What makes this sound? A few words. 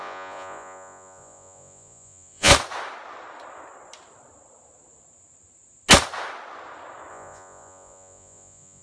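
pistol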